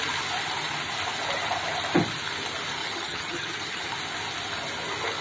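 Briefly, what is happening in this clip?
Boiled chickpeas and spice masala sizzling steadily in hot oil in a kadai.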